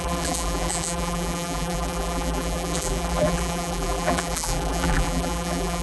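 A few sparse, soft clicks of a computer mouse and keyboard, scattered singly and in pairs, over a faint steady background hum.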